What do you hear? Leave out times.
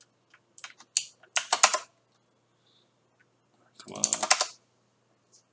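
Typing on a computer keyboard.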